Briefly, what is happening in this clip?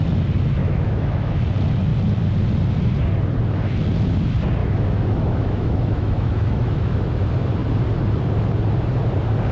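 Motorcycle engine running at a steady cruising note while riding, with heavy wind rushing over the microphone.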